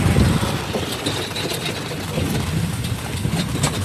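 Steady low rumble of a horse-drawn carriage in motion, with a few faint clicks over it.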